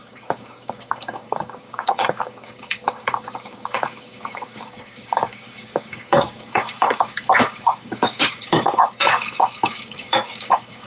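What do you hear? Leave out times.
Wooden spoon stirring and scraping chopped onions and garlic in a stainless steel pot, with many quick taps and scrapes against the metal.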